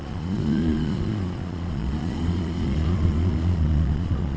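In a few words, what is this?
motorcycle engine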